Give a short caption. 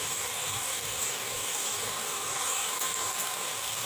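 Vegetables and spices frying in an aluminium pressure cooker, a steady sizzle.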